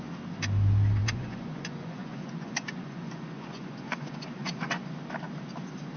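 Scattered light clicks and taps of aluminum angle stock being handled and shifted in a small bench vise, over a steady low hum of background traffic, with a brief low rumble about half a second in that is the loudest thing heard.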